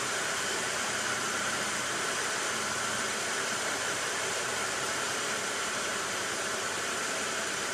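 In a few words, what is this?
car engine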